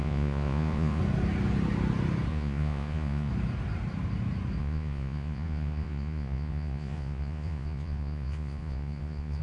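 Low rumble, strongest at first and slowly fading, with a faint steady high tone and a few light clicks in the second half.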